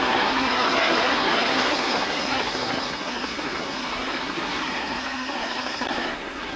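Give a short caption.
Helicopter hovering low, its rotor chopping over a steady engine whine.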